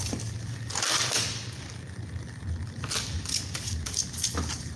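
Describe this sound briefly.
Rolls of paper adhesive labels and their backing liner being handled and unwound by hand while loading a labeling machine.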